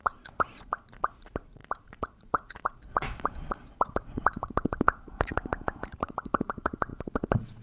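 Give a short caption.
Close-miked ASMR hand sounds.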